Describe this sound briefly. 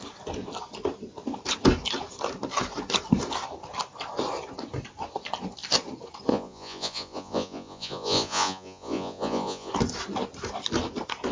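Close-up eating sounds of people eating rice, dal and fried vegetables by hand: wet chewing and lip-smacking, a dense, irregular run of short clicks.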